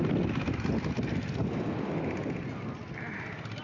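Rushing, buffeting wind on the camera microphone as a chain-swing ride spins at speed, easing slightly near the end.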